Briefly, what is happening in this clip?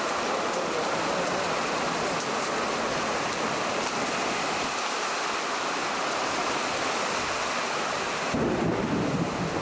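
Heavy rain pouring steadily in a severe thunderstorm.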